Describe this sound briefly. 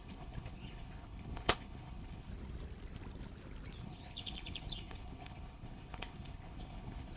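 Large wood bonfire burning with a steady low rush and occasional loud sharp pops, five in all.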